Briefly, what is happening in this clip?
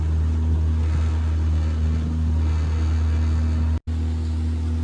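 Small boat's outboard motor running steadily at cruising speed, with rushing wind and water.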